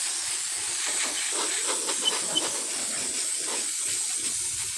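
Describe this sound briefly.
Paint spray gun hissing steadily as it sprays paint through a paper stencil.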